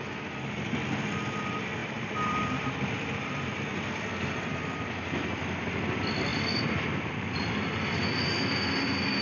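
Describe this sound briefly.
Steady mechanical din of cargo-loading machinery and vehicle engines running.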